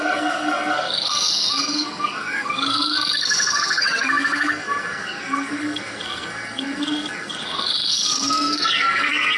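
A dense chorus of animal calls: chirps, whistles and fast pulsed trills from bird-like voices, over short low croaking notes that repeat about once a second.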